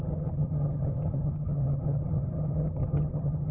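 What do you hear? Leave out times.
Steady low rush of wind and road noise on a bicycle-mounted camera's microphone, riding at about 27 mph.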